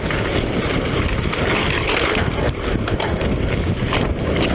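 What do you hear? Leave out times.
Wind rushing over the camera microphone on a mountain bike moving at speed, with the low rumble of tyres on a gravel road and scattered knocks and rattles from bumps.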